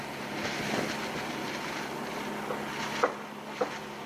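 Steady low engine hum under even outdoor background noise, with two short knocks a little past three seconds in.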